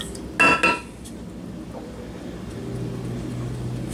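Glass measuring cup clinked twice in quick succession, each strike ringing briefly, followed by a faint low hum.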